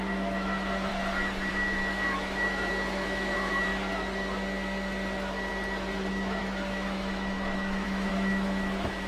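Lefant F1 robot vacuum cleaner running on carpet: a steady motor hum with a thin, constant high whine.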